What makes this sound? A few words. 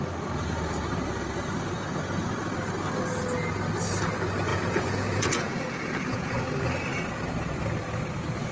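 excavator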